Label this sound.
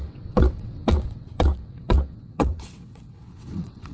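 hatchet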